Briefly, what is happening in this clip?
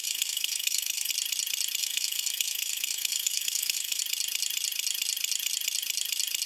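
Six large 12 V electromechanical relays clicking in rapid succession in the firing order of an Opel Omega A inline-six, so the clatter imitates a running six-cylinder engine.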